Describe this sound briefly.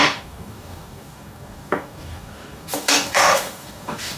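Siegley StS #7 jointer-size bench plane cutting along a pine board.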